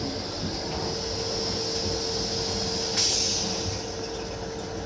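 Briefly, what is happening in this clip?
Metro-North M7 electric railcar heard from inside its restroom.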